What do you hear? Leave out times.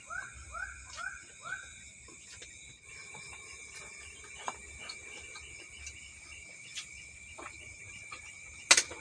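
Steady chorus of crickets and other night insects.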